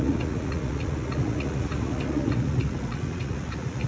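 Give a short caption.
Tractor-trailer's diesel engine running as the truck is driven, heard from inside the cab.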